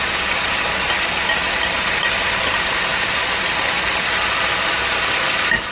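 Sizzling in a frying pan of pork, potato and carrot as diced red capsicum is tipped in, with a few faint ticks and a sharp tap near the end.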